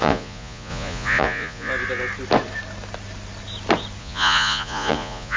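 A quilt hung on a line being beaten with a stick: a sharp whack roughly once a second. Crows cawing between the blows.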